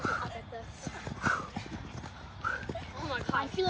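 Footfalls of several players landing on artificial turf during lateral skater hops: an irregular series of short thuds and scuffs.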